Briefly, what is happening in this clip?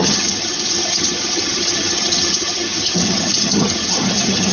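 Haier top-load washing machine spinning a load of towels while spray-rinsing: a steady hiss of water jetting onto the spinning tub over a constant low hum.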